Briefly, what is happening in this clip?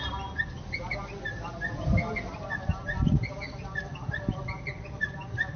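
A wooden stick stirring puffed rice in a tall steel pot.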